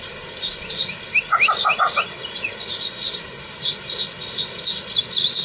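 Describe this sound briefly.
Least bitterns calling quietly.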